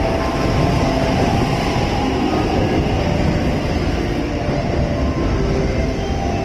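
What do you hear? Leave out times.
683-series electric limited-express train arriving at a platform.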